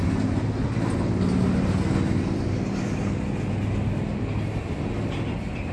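A freight train's refrigerated cars rolling past close below, with a steady sound of steel wheels on the rails.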